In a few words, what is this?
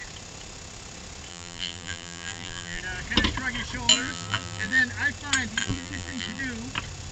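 voice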